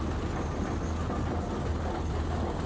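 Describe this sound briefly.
McCloskey R155 mobile screening plant running under load: a steady mechanical rumble with lime rock clattering through the hopper and over the vibrating screen.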